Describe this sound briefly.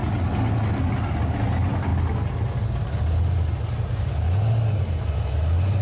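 Hot rod engine running at low speed as the car creeps past, a loud steady rumble whose pitch sways gently up and down.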